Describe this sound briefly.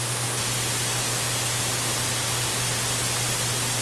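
Steady static hiss from a live nest-cam audio feed.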